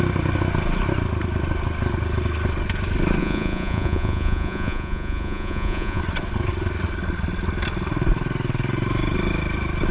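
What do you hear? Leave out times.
Enduro dirt bike's engine running and revving up and down as the bike is ridden over a rough, rocky trail, with a few short knocks from the bike over the ground.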